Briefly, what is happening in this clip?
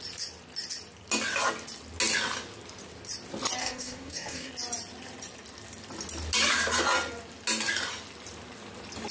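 Metal spatula scraping and clinking against a metal kadai as a thick turnip-and-greens sabzi is stirred, in irregular strokes with short pauses between them.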